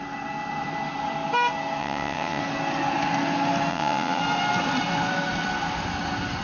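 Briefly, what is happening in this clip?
Miniature railway locomotive's chime whistle blowing two long blasts, each a chord of several tones.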